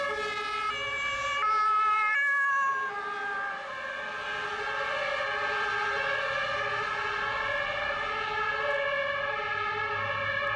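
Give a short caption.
German two-tone emergency-vehicle sirens (Martinshorn) sounding as fire trucks and ambulances drive past one after another, several of the alternating two-note patterns overlapping.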